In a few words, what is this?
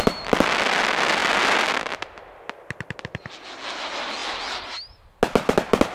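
fireworks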